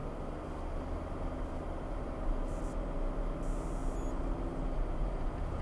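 A car driving: steady engine and road rumble heard from inside the vehicle, with a low engine hum.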